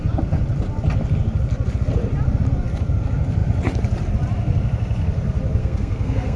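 Car engine idling close by, a steady low rumble with faint voices in the background.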